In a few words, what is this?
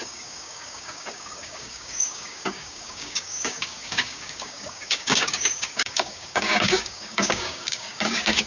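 knocking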